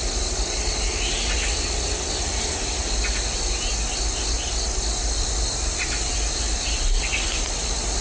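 Steady high-pitched drone of insects, with a few faint, short, scratchy calls of azure-winged magpies scattered through it over a low rumble. A single thump about six and a half seconds in.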